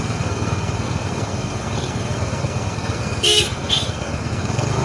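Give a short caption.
Motor scooter engine running steadily at low revs, a low hum, while crawling in stop-and-go traffic.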